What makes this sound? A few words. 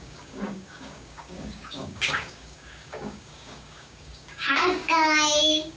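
child singing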